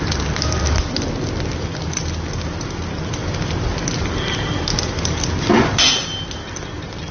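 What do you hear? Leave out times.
Potato croquettes coated in powdered poha deep-frying in hot oil in a kadai: a steady sizzle with many small crackling pops.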